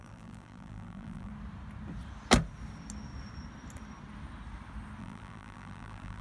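A Mercedes-Benz A200d's door shut once with a single sharp thud about two and a half seconds in, over a steady low rumble.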